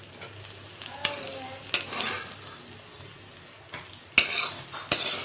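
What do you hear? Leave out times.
Metal spoon scraping and knocking against a metal kadhai as fried parwal pieces are scooped out of hot oil, over a light sizzle of the oil.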